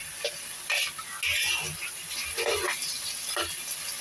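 Metal spatula scraping against a wok as chicken feet are stir-fried, about six irregular strokes over a steady sizzle.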